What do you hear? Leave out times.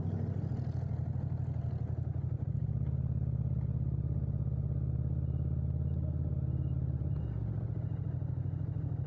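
Yamaha MT-07's 689 cc parallel-twin engine heard from the rider's seat.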